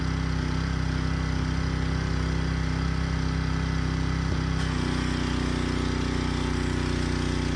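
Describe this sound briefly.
Gas-engine 3,000 PSI pressure washer running steadily.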